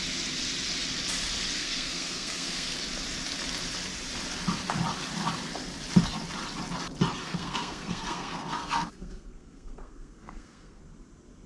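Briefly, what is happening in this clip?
Kitchen cooking sounds: a run of sharp clicks.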